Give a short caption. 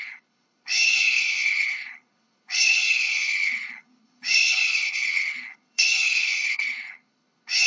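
Hawk screaming over and over.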